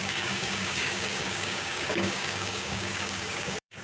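Oil sizzling steadily as sliced potatoes and onions fry in a non-stick pan being stirred with a silicone spatula, with a single short knock about two seconds in. The sound cuts off suddenly just before the end.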